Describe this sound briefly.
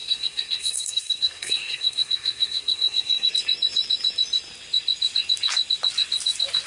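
A night-calling animal gives a fast, high-pitched pulsing trill that runs on in long stretches with brief breaks. Scattered sharp crackles from the burning wood fire sound over it.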